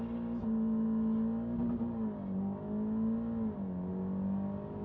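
Turbocharged Audi TT engine heard from inside the cabin, running hard at high revs: its pitch holds high, dips slightly about two and three and a half seconds in, then climbs slowly again.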